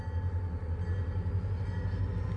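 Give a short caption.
Diesel locomotive approaching, its engine running with a steady low drone.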